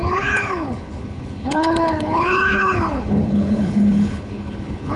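Two cats in a standoff yowling at each other: long, drawn-out, wavering caterwauls, three of them, with a brief low growl in between.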